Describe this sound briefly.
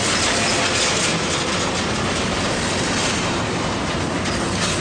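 Double-stack intermodal freight cars rolling past close by: a steady, loud rumble of steel wheels on the rails, with repeated clacks as the wheel sets pass.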